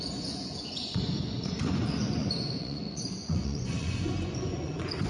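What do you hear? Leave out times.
Sounds of a basketball game on a sports-hall court: the ball bouncing with several sharp thumps, and many short, high-pitched squeaks like trainers on the hall floor, over the steady din of the hall.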